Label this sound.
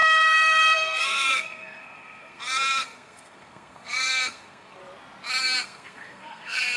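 crow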